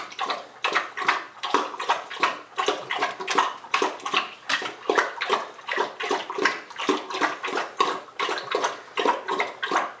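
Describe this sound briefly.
English bulldog eating greedily from a bowl: a fast, continuous run of wet chomping, smacking and slurping.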